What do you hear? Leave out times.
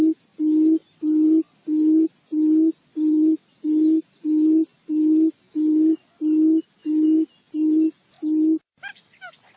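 Barred buttonquail's lure call.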